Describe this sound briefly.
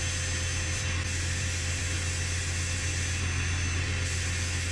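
Electrostatic powder-coating gun and booth running: a steady rush of air with a steady whine.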